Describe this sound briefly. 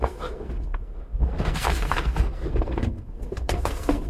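Footsteps in an abandoned gold mine tunnel: an irregular run of short scuffs and knocks.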